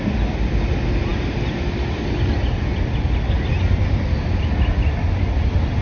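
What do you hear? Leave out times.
Wind rumbling on the microphone over outdoor ambience, with faint distant hoofbeats of a horse cantering on sand arena footing.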